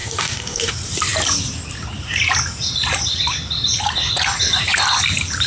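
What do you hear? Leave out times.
Hands sloshing and splashing in shallow muddy water while groping for fish.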